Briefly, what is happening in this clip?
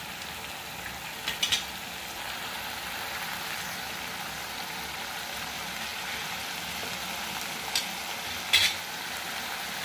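A metal spatula scraping and stirring green peas into onion-tomato masala frying in a kadhai, with sizzling.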